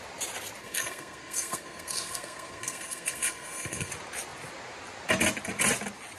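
Light clicks and knocks of camp gear being handled and set down inside a tent, with two louder knocks about two-thirds of the way through, over the steady rush of a river. Everything fades out near the end.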